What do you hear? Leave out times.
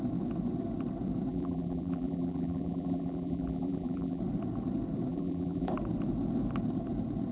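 Steady wind rumble on the microphone and tyre noise of a bicycle rolling along a road.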